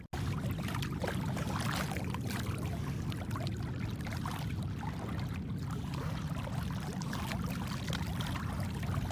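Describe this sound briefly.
Shallow seawater sloshing and splashing as someone wades through it, a steady wash with many small splashes throughout.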